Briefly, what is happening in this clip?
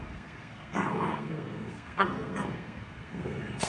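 Two Cavalier King Charles Spaniels play-fighting, giving about five short, sharp play growls and yips.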